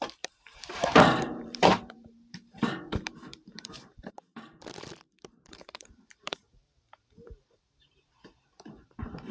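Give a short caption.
Crunching and chewing of freshly baked cookies being eaten, with scattered small clicks and crackles.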